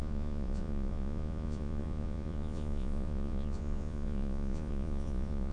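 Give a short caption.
Steady low hum and drone, with a few faint clicks and a small tap from handling tools on a workbench.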